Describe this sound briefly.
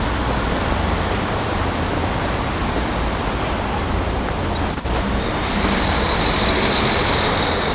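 Busy city street traffic: cars, taxis and buses passing.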